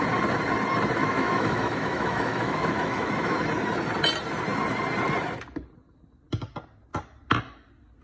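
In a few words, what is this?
coffee grinder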